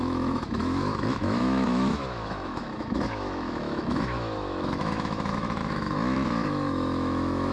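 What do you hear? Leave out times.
Dirt bike engine running at idle, its throttle blipped several times so the revs rise and fall.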